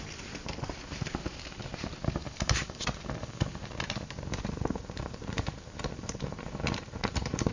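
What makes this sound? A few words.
fire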